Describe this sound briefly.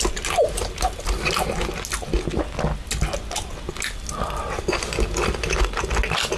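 Close-miked chewing of chewy boiled and raw seafood, with dense wet smacking and clicking of the mouth.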